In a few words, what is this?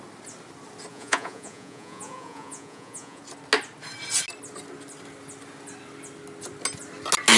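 angle grinder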